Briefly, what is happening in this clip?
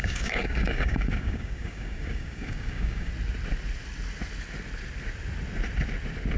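Strong wind buffeting the microphone with a steady low rumble over the wash of rough surf in the shallows. A few sharp knocks and splashes come through as a hand works in the water.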